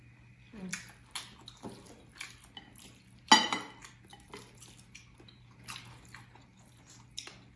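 Chopsticks clicking and tapping against ceramic plates while eating, a scatter of light taps with one sharper clink about three and a half seconds in, over a faint steady hum.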